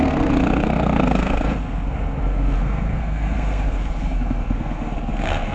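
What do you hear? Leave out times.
Motocross dirt bike engine revving under riding, its pitch rising and falling again and again as the throttle opens and closes.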